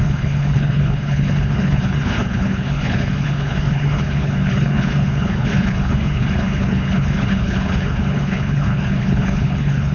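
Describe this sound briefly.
Wolf Pitts Pro aerobatic biplane's piston engine and propeller running in flight, heard from outside the aircraft: a loud, steady drone whose pitch shifts slightly now and then.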